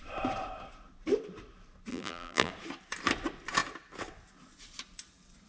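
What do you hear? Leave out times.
Hands working at a plastic fluid reservoir and its cap under a truck's hood: irregular clicks, scrapes and rubs.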